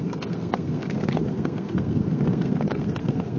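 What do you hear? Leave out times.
Kite buggy's wide balloon tyres rolling fast over sand strewn with shells: a steady low rumble with a dense, irregular crackle of shells crunching under the wheels.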